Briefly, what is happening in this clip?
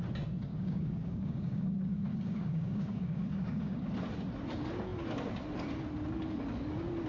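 Truck engine running steadily as it climbs a rough gravel road, its pitch rising and falling a few times with the throttle, with the body rattling and knocking over the bumps.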